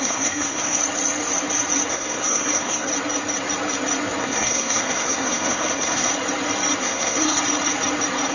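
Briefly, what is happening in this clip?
Small metal lathe running while a tailstock drill bores into the workpiece.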